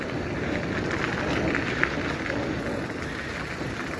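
Steady rushing noise of a fat-tire bicycle being ridden along a gravel path: tyre rumble mixed with wind on the microphone, and a few faint clicks.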